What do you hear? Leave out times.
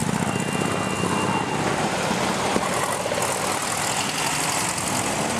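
Motorcycle trikes pulling away one after another, engines running steadily, with horn toots.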